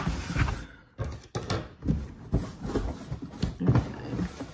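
Rustling and handling of a shopping grab bag and the packaged items inside it as it is opened and rummaged through, with a few sharp clicks and taps between one and two seconds in.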